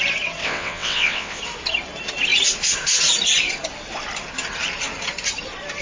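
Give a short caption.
Show budgerigars chattering: a continuous run of warbling chirps with scattered sharp squawks.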